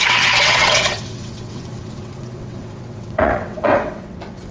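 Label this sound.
water pouring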